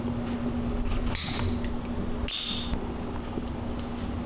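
Aluminium soda can being pulled open: a sharp crack with a fizzing hiss about one and a half seconds in, then a second shorter hiss about a second later as the tab is pushed further.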